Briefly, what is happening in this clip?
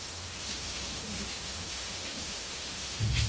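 Steady rain falling.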